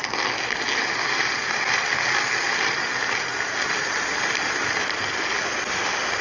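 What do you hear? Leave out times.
OO gauge model train of Pullman coaches running along the track: a steady rolling rumble of small wheels on the rails with occasional light clicks.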